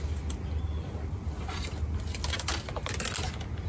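Light clicks and rattles of loose wires and a small connector being handled against the truck's plastic door-sill trim, loudest in a short cluster about two to three seconds in, over a low steady hum.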